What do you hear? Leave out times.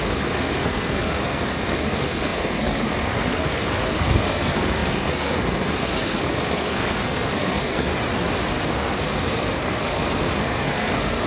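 Water rushing steadily out of a drainage pumping station, an even, unbroken gushing.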